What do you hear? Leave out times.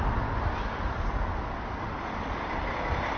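Road traffic on a busy city street, a steady wash of engine and tyre noise.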